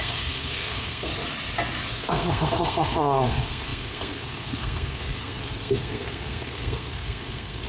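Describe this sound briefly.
Acorn squash and apples sizzling in a skillet as they sauté, a steady hiss that slowly grows fainter.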